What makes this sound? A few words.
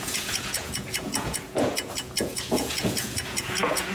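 clock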